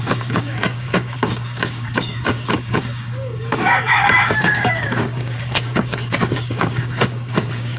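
Kitchen knife chopping on a plastic cutting board in quick, regular knocks, about three a second: garlic being chopped, then a tomato sliced near the end. A rooster crows in the background about three and a half seconds in.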